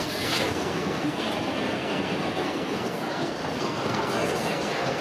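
Steady running noise of a subway train in motion, heard from inside the car.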